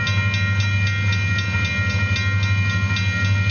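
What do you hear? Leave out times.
Railroad grade crossing bell ringing with rapid, even strikes over a low steady rumble.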